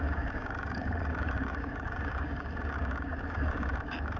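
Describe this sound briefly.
Motorcycle engine running steadily at low speed during a slow ride, heard close to the microphone of a bike-mounted camera, with a deep rumble and some wind noise.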